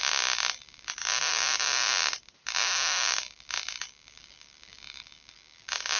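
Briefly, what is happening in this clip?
Homemade high-voltage ozone generator discharging between its foil plates and wire leads.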